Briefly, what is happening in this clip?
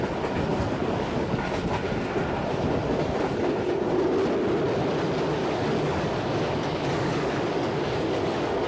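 Passenger train running at speed across a steel truss bridge, heard from an open coach doorway.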